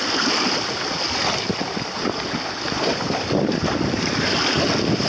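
Wind buffeting the microphone over water splashing and rushing against the hull of a small sailboat under way in a light chop.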